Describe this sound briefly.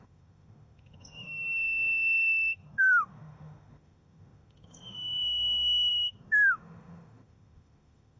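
Male common iora (cipoh) calling to a female.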